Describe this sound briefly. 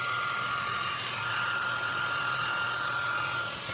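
Hair dryer running steadily with a constant high whine, blowing hot air onto a refrigerator's iced-up evaporator to defrost it.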